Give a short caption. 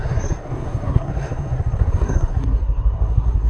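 Motorcycle engine running at low speed while riding down a rocky dirt trail, with a few knocks from the bike over the stones.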